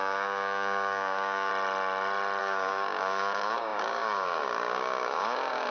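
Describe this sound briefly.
ICS 633 gas-powered concrete chainsaw cutting through a concrete column under load.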